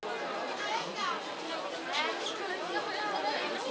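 Crowd chatter in a busy market: many voices talking at once and overlapping, starting a moment in.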